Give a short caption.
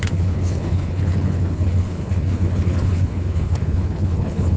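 Steady low rumble and rushing noise of a TGV high-speed train running, heard from inside the carriage.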